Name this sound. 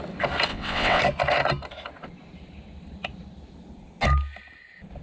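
air rifle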